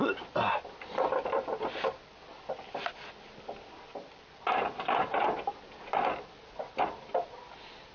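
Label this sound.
roof tiles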